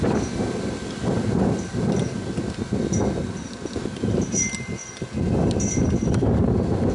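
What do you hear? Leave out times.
Wind buffeting the camcorder's microphone outdoors: an uneven, gusty low rumble that swells and drops. Short faint high tinkles come through now and then.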